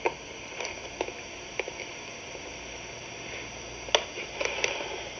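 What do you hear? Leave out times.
Hands handling a small plastic Sony portable cassette recorder: scattered light clicks and taps.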